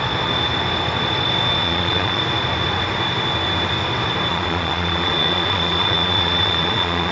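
Towboat diesel engines pushing a loaded six-barge tow upstream, a steady low drone under a haze of noise, with a constant high-pitched whine above it.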